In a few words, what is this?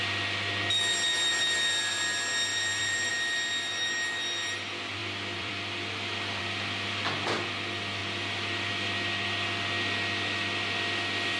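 panel saw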